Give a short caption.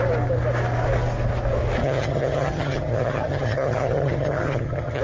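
A steady low engine hum with indistinct voices in the background, starting suddenly after a brief silence.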